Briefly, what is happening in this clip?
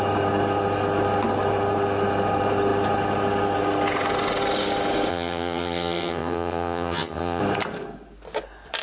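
Drill press running with a 20 mm Forstner bit boring a shallow countersink into a plywood board.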